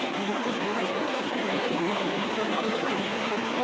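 Water running over a shallow river riffle: a steady, even rushing.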